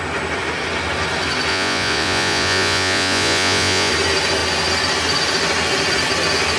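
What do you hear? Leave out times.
WEISS WBL210D bench lathe with a 1100 W brushless motor.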